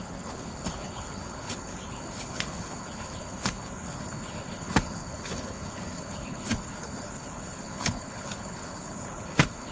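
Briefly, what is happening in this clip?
Insects chirring in a steady, high-pitched drone.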